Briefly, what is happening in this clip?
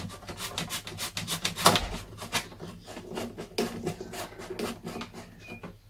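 Grey plastic pipe being worked loose from an MSPA hot tub pump unit by hand.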